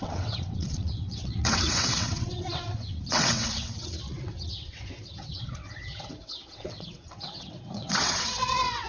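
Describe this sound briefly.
Goats bleating on and off in short calls, with several short splashing bursts of water poured from a plastic jug.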